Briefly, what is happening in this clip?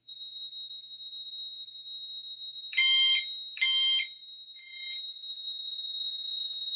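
A pull station snaps as it is pulled down.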